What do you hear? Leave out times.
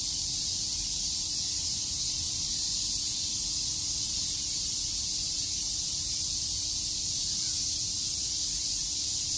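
A dense chorus of cicadas calling together, a steady high-pitched sizzling drone that never lets up.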